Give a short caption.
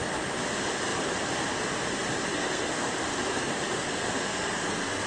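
Steady rush of flowing stream water over rocks, an even wash of noise that does not change.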